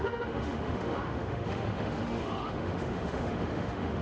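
City street traffic noise with a short car horn toot just after the start.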